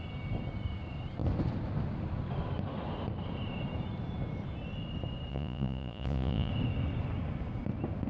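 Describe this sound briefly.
Fireworks display heard from a distance: a continuous rolling rumble of many overlapping bangs and crackles.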